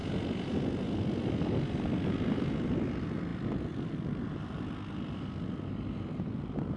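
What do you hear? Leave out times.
Can-Am Outlander ATV engine revving up as it pulls away.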